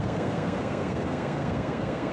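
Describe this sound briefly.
Heavy surf breaking on a beach, a steady wash of waves, with strong wind buffeting the microphone in gusts.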